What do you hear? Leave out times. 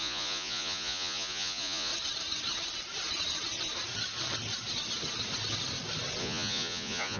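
Corded angle grinder with a sanding disc running against a peeled round log, a steady high whine with hiss as it sands the wood surface smooth.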